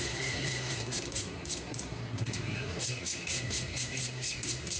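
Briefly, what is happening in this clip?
Hand tools tightening bolts on a go-kart's crash bar support bracket.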